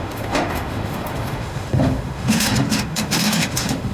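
Hard objects knocking and clattering: a sharp knock about two seconds in, then a quick run of clicks and rattles.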